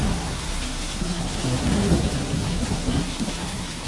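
Steady rain with low, rolling thunder rumbling underneath.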